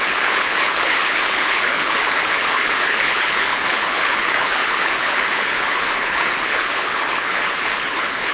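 Large audience applauding, many hands clapping steadily.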